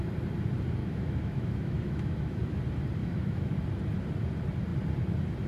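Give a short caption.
Steady engine and airflow rumble inside the cabin of an Air Japan Boeing 787-8 on final approach, heard from a seat beside the wing-mounted engine.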